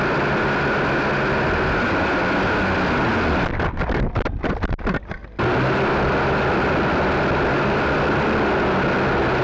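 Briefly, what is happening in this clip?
Electric motors and propellers of a small radio-controlled quadcopter, heard through its own onboard camera: a loud, steady whine with a rushing hiss.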